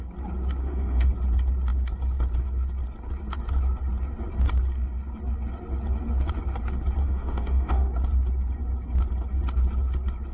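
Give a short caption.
Wind buffeting and rumble on a mountain bike camera's microphone while riding at speed, with frequent short rattles and knocks from the bike going over bumps on a dirt trail.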